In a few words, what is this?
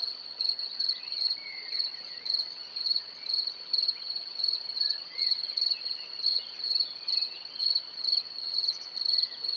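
insect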